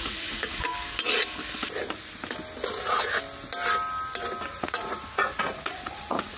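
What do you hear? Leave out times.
Hot oil sizzling in a wok and a pot of water boiling hard, with a steady hiss and many scattered clinks and knocks of utensils against the metal.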